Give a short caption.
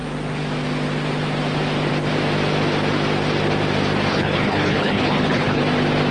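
Steady low hum with hiss and no other sound, slowly growing louder, typical of the noise floor of a tape playback with no programme sound.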